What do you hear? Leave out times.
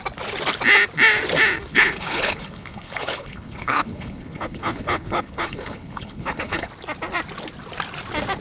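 Waterfowl calling: runs of quick, honking calls that come in loud bursts.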